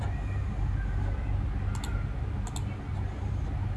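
A few sharp computer mouse clicks, one about two seconds in and a quick pair shortly after, over a steady low hum.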